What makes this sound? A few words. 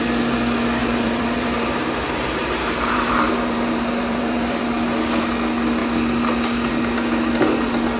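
robot vacuum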